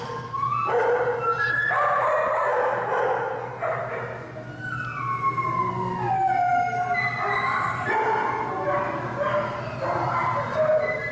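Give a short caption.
Several shelter dogs barking and howling at once: sharp barks over overlapping howls that slide down in pitch.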